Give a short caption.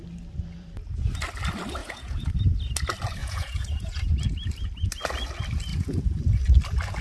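Water splashing and sloshing as a hooked fish thrashes at the surface close to the bank while being played on a rod, with scattered short clicks. A heavy low rumble sits under it throughout.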